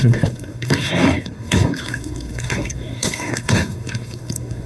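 Metal tongs stirring a wet mix of shredded chicken, cheese and seasoning in a glass bowl: a squishy, sloppy stirring sound like mac and cheese being stirred, broken by several sharp clicks of the tongs against the glass.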